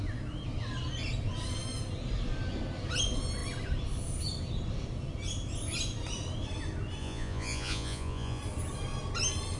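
Several birds chirping and calling all around, in quick bursts of short high notes and falling calls that come in clusters every second or two, over a steady low rumble.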